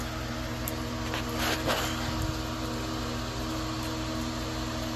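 A steady machine hum made of several even tones, with a few faint clicks about one and a half seconds in.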